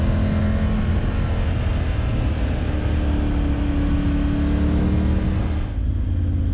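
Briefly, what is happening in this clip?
Triumph Tiger 900 Rally Pro's three-cylinder engine under way, its pitch rising and falling with throttle and gear changes, over steady wind rush.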